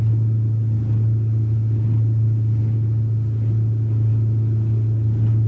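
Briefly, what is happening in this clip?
Motorboat engine droning steadily under way, heard from on board.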